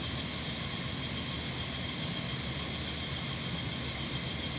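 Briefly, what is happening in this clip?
Steady even hiss with a faint low hum underneath: the constant machine background of an aquarium hall's pumps and air handling, unchanging throughout.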